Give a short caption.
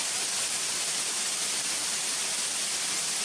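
Waterfall rushing: a steady, hissing roar of falling water with no change in level.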